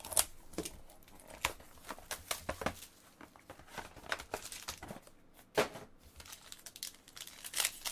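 A box cutter slits open a trading card box, then the box and its foil-wrapped pack are handled, making a run of crinkling, crackling and sharp clicks.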